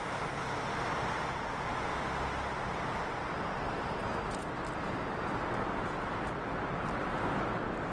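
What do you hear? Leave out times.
Steady traffic noise: a continuous rush of passing road vehicles, with a few faint clicks late on.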